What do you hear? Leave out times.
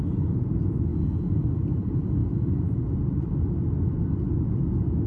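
Steady low rumble of engine and airflow noise inside a Boeing 737-800's cabin, heard from a window seat over the wing during the approach with the flaps extended.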